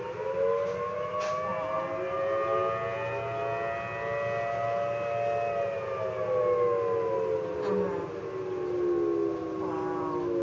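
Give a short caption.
Federal Signal Thunderbolt 1000T outdoor tornado warning sirens, more than one at different distances, sounding together.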